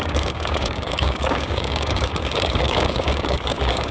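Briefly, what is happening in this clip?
Heavy wind buffeting on the microphone over a steady rumble of wheels on a gravel forest track, with many small rattles and knocks from the bumpy ride.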